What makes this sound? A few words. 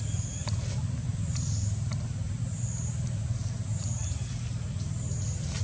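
background hum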